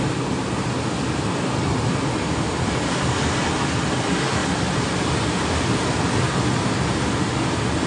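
Sea surf breaking on a rocky shore, heard as a steady, even rush of waves.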